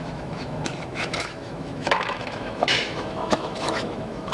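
Hard plastic casing pieces being handled: several light clicks and knocks with some rubbing as the parts are picked up and turned over.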